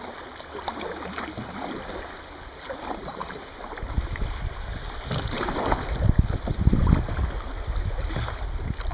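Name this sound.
kayak paddle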